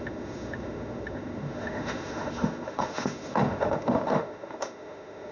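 Paper rustling and short sharp handling knocks as a large spiral-bound notebook is lifted and its pages flipped open, starting about one and a half seconds in and loudest around three and a half to four and a half seconds in.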